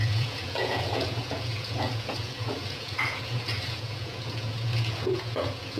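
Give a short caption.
Pumpkin and onions frying in an aluminium karahi with a low steady sizzle. A spoon clinks against the metal pan a few times.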